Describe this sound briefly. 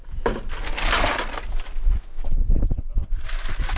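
Ice being poured and shoveled over freshly caught tuna in a boat's fish box to chill the catch.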